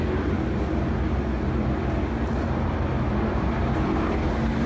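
Steady drone of racing powerboat engines out on the water, running together without a clear rise or fall.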